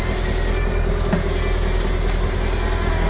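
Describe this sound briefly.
Boat engine running steadily: a low drone with a steady hum over it.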